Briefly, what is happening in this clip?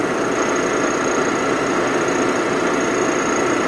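Vertical milling machine running steadily, its cutter taking a pass across the face of an aluminium Harley-Davidson panhead engine case half, with a thin constant high whine over the machine noise.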